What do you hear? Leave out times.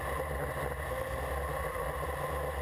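Quadcopter's electric motors and propellers running steadily close to the microphone, a loud whine over a low rumble.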